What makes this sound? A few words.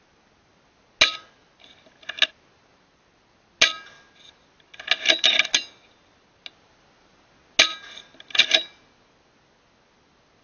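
air rifle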